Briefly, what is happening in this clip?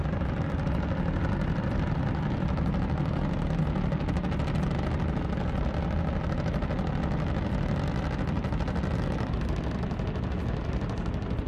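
T129 ATAK attack helicopters flying, their engines and rotors running steadily, mixed with rapid gunfire from their nose cannon.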